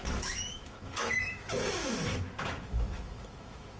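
A front door being unlatched and opened: sharp clicks of the lock and latch with short squeaks, then a brief rush of noise as the door swings, and a softer click after.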